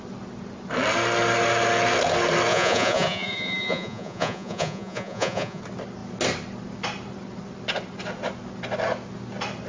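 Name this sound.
toy coin bank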